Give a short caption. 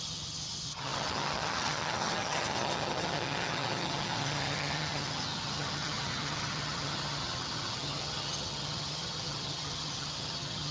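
Outdoor lakeside ambience: a steady high-pitched insect chorus.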